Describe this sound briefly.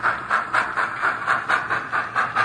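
Steam exhaust chuffs of a BR Standard Class 4MT, played by a Howes DCC sound decoder through a 24mm bass-enhanced speaker in the tender of a Hornby model locomotive.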